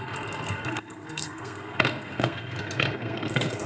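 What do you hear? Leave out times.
Many glass marbles rolling down a wavy groove carved in a wooden plank, a steady rolling rumble with clicks as they knock against each other and the track.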